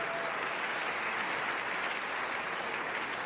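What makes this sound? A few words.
applause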